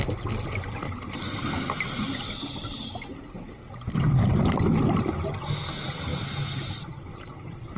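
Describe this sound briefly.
A diver's exhaled breath bubbling out underwater.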